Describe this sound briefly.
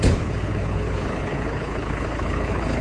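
John Deere diesel tractor engines running steadily, heard across several short clips; the engine note jumps to a different pitch at each cut. A couple of sharp knocks stand out.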